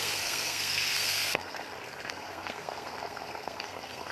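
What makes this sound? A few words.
pouring water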